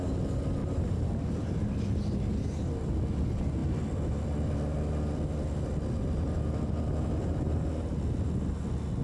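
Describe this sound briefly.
1980 Yamaha XS1100 SG's air-cooled inline-four engine running under way at a steady cruising speed. It is missing, a misfire that shows at constant part throttle and not when given plenty of gas.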